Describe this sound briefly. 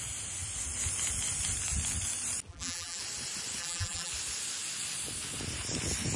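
Krylon ColorMaxx aerosol spray paint can spraying in a long, steady hiss with two brief breaks.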